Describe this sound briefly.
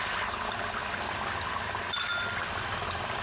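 Besan batter frying in ghee in an aluminium kadhai: a steady bubbling sizzle with small crackles, the ghee not yet fully hot.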